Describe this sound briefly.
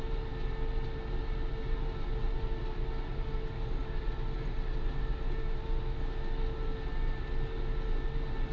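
A Başak 2110S tractor's engine runs steadily under way, heard from inside the cab, with a heavy low rumble and a steady whine.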